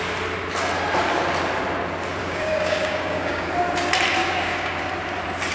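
Ice hockey play on a rink: a steady scraping wash of skates on ice with three sharp clacks of stick, puck or boards, under a few shouting voices.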